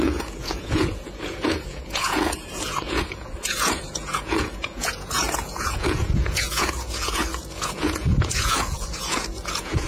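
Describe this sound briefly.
A person biting into and chewing chunks of freezer frost close to the microphone: repeated sharp, crunchy bites and chews at an uneven pace.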